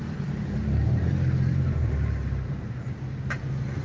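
Car driving in traffic, heard from inside the cabin as a steady low rumble. The rumble swells louder about half a second in and eases off before the halfway point. A single sharp click comes a little past halfway.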